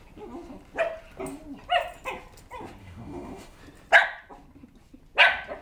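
Shetland sheepdog barking in excitement at a greeting: four loud, sharp barks, the last two the loudest, with softer yips in between.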